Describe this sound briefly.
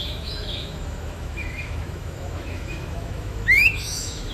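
Greater green leafbird (cucak ijo) singing in short bouts.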